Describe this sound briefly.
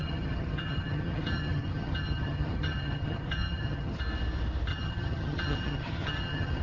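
Union Pacific diesel locomotives approaching with a steady low engine rumble, while a locomotive bell rings with steady, evenly spaced strokes.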